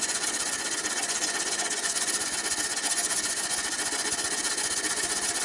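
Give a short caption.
A hand-held diamond hone rubbed back and forth on a steel drawknife blade, working down a raised ridge that hammering left on the blade's back.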